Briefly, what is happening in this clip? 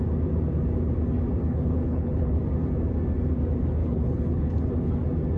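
Steady roar of jet engines and airflow heard inside the cabin of a Jetstar airliner in flight after takeoff.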